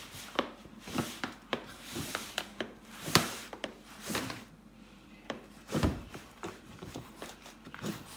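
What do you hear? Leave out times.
A puppy rummaging in a canvas basket of dog toys: irregular rustling, rubbing and light knocks as plush and rubber toys are pushed about.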